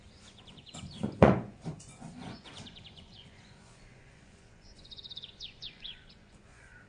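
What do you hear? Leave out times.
Hand kneading soft bread dough in a glass bowl: quiet squishing and pressing, with scattered knocks of the hand and dough against the glass.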